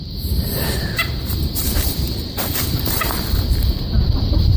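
Hens clucking faintly, a few short, scattered calls, with a low rumble near the end.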